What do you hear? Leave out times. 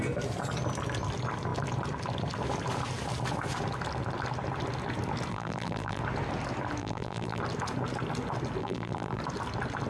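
Chicken breast and mushrooms in a cream sauce simmering in a stainless steel pan with the lid off, bubbling and popping steadily.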